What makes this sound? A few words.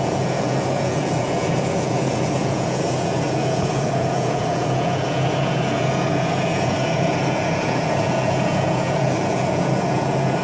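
torch flame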